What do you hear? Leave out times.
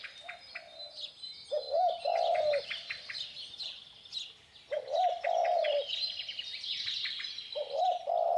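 Birdsong.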